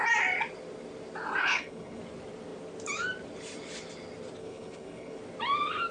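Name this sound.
kitten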